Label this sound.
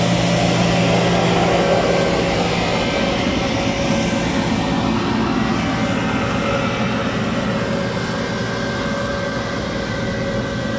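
street sweeper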